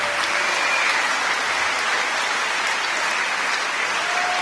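Arena crowd applauding steadily, congratulating both boxers at the end of the bout.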